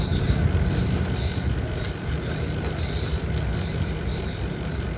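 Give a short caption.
Steady low rumble of riding along a paved road: wind on the microphone and tyre noise.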